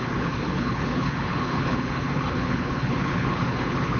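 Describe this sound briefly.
Union Pacific EMD GP-series ('Geep') diesel-electric locomotive's diesel engine running steadily as it switches through the station tracks.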